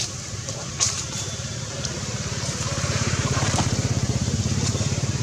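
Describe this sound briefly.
An engine running.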